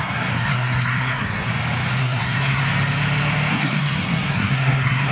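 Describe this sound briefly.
1972 Ski-Doo Olympique snowmobile's two-stroke engine running under way, its note rising and falling repeatedly with the throttle.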